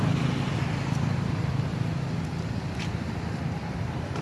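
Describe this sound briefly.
Steady low outdoor rumble of background noise, with a few faint clicks.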